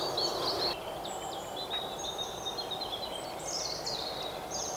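Several small songbirds singing, with overlapping high warbling phrases, over a steady low background noise that drops a little about half a second in.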